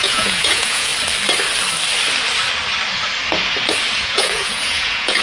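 Cabbage sizzling in a hot wok as it is stir-fried, with a metal spatula scraping and clinking against the pan several times while the cook turns it.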